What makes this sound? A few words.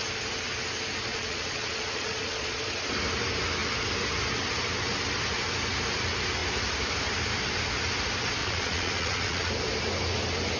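braiding machine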